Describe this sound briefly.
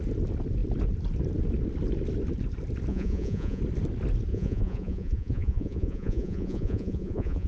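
River current rushing and splashing against a kayak's hull through a riffle, with a low rumble of wind on the microphone.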